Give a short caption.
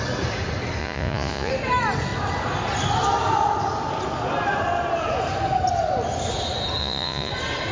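Basketball dribbling on a hardwood court, with sneakers squeaking and indistinct voices of players and spectators echoing in a large gym.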